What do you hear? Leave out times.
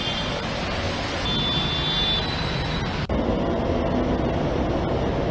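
Road traffic driving through flooded streets: a steady wash of engine and tyre-in-water noise with low rumble, and brief horn honks a few times.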